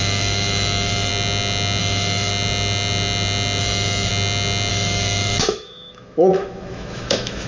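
A current-injection test rig hums steadily while driving 150 A, three times rated current, through one pole of an AP50 circuit breaker. About five and a half seconds in, the breaker's thermal release trips with a sharp click and the hum cuts off at once. The trip comes well short of the 10 to 50 seconds that the breaker's time-current curve calls for at this current, so it fails the test.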